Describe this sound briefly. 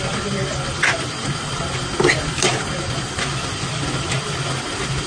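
Metal spoon stirring chopped meat in a nonstick frying pan, clicking and tapping against the pan now and then: a few sharp, irregular taps over a low steady hum.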